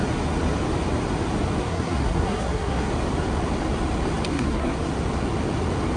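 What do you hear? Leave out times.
Airbus A330 flight-deck noise on approach: a steady rush of airflow and engines, strongest in the deep low end.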